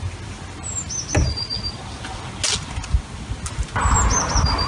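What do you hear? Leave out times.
Steel-tip darts thudding into a Winmau Blade 4 bristle dartboard.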